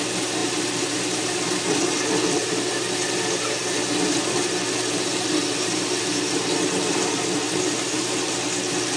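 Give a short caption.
An electric machine running steadily, a constant hum with an airy rush over it.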